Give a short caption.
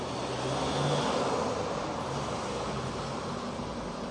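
Engine noise of a road vehicle.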